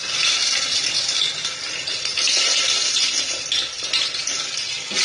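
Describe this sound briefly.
Hot oil with cumin seeds crackling faintly in a pressure cooker.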